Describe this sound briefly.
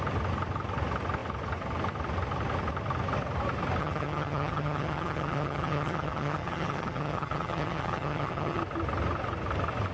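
Several antique farm tractor engines running steadily at low speed as a line of old tractors drives slowly past.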